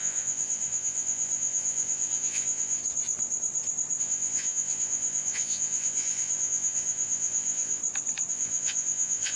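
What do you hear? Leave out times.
Crickets trilling steadily at a high, continuous pitch, with a few faint scattered clicks.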